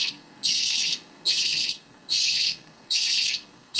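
Budgerigar chirping in short, scratchy bursts repeated evenly at a little over one a second.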